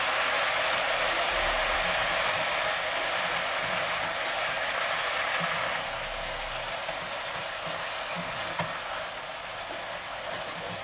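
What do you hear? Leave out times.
Stir-fry sizzling in a hot pan of instant noodles, cabbage and meat as mala sauce goes in and the mix is stirred with a spatula.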